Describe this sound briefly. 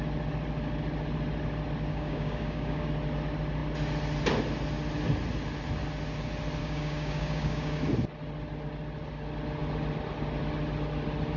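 MAN TGS 26.320 garbage truck's diesel engine running steadily while the truck stands at the bin point, with a few clanks from the rear-loader body.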